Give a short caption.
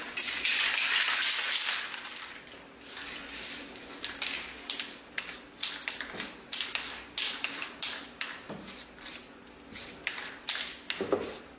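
Aerosol spray paint can hissing as red paint is sprayed onto poster board, mostly in quick short bursts.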